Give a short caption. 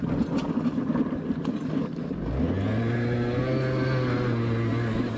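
50 cc Vespa scooter engine running rough at low throttle, with a few knocks as it rides over a dirt trail.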